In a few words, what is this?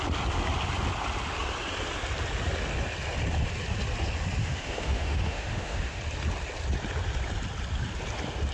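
fish splashing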